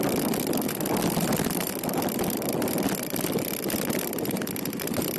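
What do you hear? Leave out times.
Continuous noise of a bicycle ride through city streets: wind buffeting the bike-mounted camera's microphone mixed with road and passing traffic noise, rising and falling unevenly.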